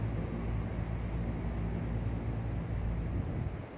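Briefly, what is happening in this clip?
Steady rush of wind and air noise from riding in an open-sided cabriolet lift cabin.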